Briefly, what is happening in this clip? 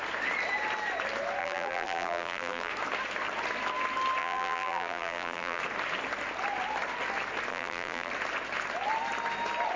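Audience applauding steadily throughout.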